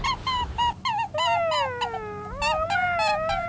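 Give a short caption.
High, wavering animal cries, cat-like: a run of short yowls.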